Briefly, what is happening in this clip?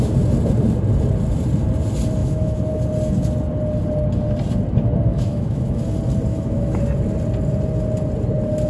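Steady low running rumble of an E7/W7-series Hokuriku Shinkansen train heard inside the passenger cabin.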